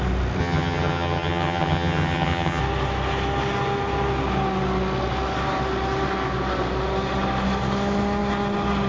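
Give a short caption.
Tractor diesel engines of a Ford 5000 and a BM-Volvo 430 working together with a PTO-driven one-row Pöttinger forage harvester chopping and blowing corn silage. The result is a loud, steady drone with a low hum.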